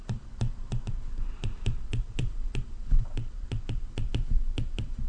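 Stylus tip clicking and tapping on a tablet's glass screen during handwriting: a quick, irregular run of sharp little clicks, several a second.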